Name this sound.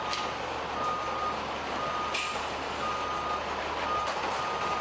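reversing alarm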